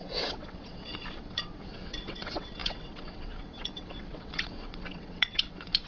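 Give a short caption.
Close-miked eating of pork belly: wet chewing and mouth sounds, with chopsticks clicking against the bowl as a piece is picked out of the sauce.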